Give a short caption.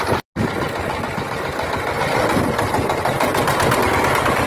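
Single-cylinder diesel engine of a walk-behind power tiller running steadily with a fast, even knocking beat as the tiller works the soil.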